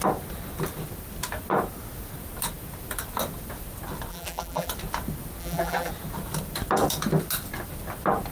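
Irregular light clicks and knocks of a tape measure being held and shifted against ceramic wall tiles, with a quick cluster of sharper clicks about six and a half seconds in.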